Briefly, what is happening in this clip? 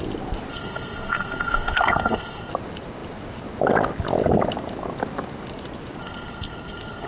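Underwater sound during a spearfishing dive.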